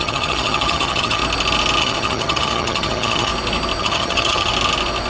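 Steady machine hum with an even hiss over it, holding level without a break.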